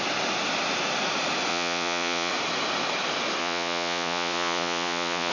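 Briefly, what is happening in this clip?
Steady rushing noise of sea surf and wind on the shore, with no voices.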